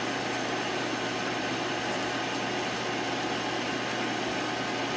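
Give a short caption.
Metal lathe turning a steel DOM tube with an insert tool: the steady hum of the lathe running, with the hiss of the cut on top.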